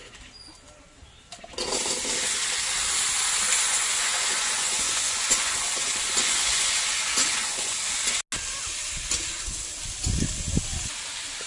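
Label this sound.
frying food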